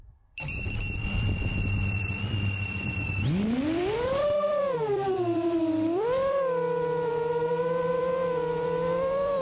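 Brushless motors of a seven-inch FPV quadcopter, starting suddenly about half a second in with a steady high tone, then a whine that rises steeply in pitch about three and a half seconds in, dips, rises again and holds steady as the throttle changes.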